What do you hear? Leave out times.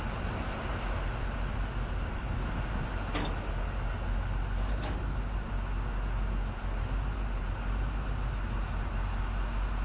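Heavy plow truck's engine running with a steady low rumble as the truck is driven forward and backed up.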